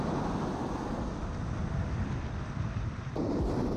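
Ocean surf breaking and washing up the beach, with wind buffeting the microphone. The sound changes abruptly about three seconds in.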